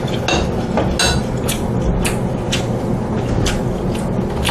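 A person chewing a mouthful of food close to the microphone: soft wet mouth clicks, about two a second.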